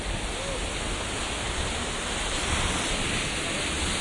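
Sea waves washing onto a beach in a steady surf wash, with wind rumbling on the microphone.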